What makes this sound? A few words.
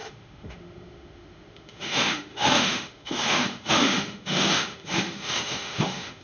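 scraping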